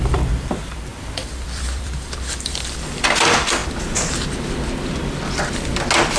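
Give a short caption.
Kitchen handling sounds: a few sharp taps and knocks as ladyfingers are dipped in espresso and set into a clear plastic container beside a glass bowl.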